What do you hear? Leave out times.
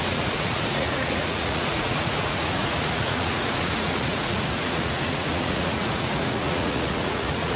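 Waterfall roaring.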